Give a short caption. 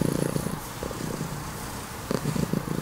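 Domestic cat purring close up.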